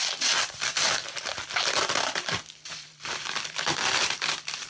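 Plastic bubble wrap crinkling and crackling as it is pulled and crushed off a wrapped plastic bottle, in irregular loud handfuls with a short lull just past halfway.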